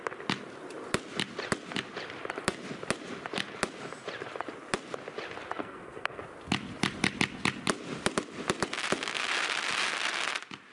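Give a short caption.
Heron Professional Powerbox 1, a compound of four fused 25 mm firework batteries, firing rapidly: a dense, unbroken stream of launch thumps and star bursts.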